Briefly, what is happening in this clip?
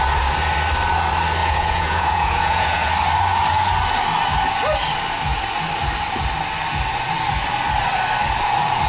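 Handheld hair dryer running steadily, blowing on a dog's coat: a continuous rush of air with a steady whine through it.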